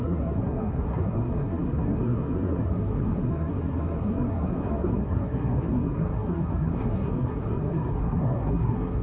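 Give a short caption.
Airbus A320 vacuum toilet flushing.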